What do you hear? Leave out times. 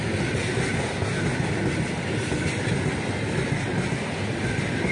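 Heavy loaded freight train of open gondola wagons rolling past close by: a steady, loud rumble and clatter of steel wheels on the rails.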